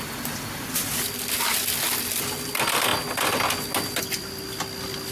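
A cluster of loud clattering and rustling knocks about two and a half seconds in, then a few single sharp clicks, from fish and kitchen things being handled. A steady hum runs underneath.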